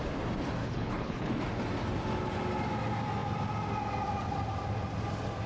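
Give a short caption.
Union Pacific double-stack container freight train rolling past, the wheels of the well cars clicking rapidly over the rail in a continuous rumble.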